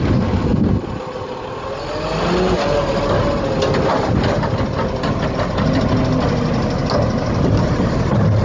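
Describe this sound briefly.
Side-loading garbage truck's automated arm lifting and tipping a wheelie bin: the engine revs up under the hydraulic load with a wavering whine that rises and falls, and several sharp clunks as the bin is gripped, emptied and set down.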